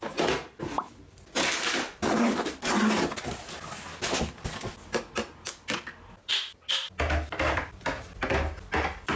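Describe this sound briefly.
Close-up handling sounds of plastic bathroom fittings and bottles: rapid irregular clicks, taps and knocks with some rustling and scraping as pieces are fitted and set in place.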